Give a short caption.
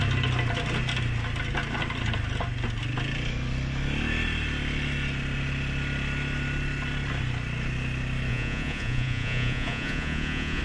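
ATV engine running as it is ridden, its pitch rising and falling with the throttle.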